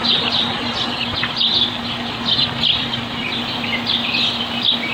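Small birds chirping repeatedly, in short clusters of high calls, over a faint steady low hum.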